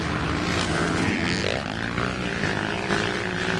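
Motocross bike engines running on the track, a steady drone.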